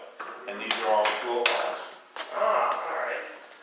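Brief indistinct voices, with a few sharp clicks or knocks in between.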